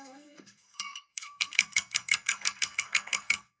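Metal fork beating eggs in a ceramic bowl: a fast, even clinking of the fork against the bowl, about seven strokes a second. It starts about one and a half seconds in and stops just before the end.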